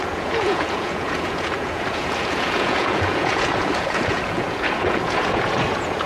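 River water lapping, with splashing from a person swimming that comes as short, sharp strokes, more of them from about halfway through.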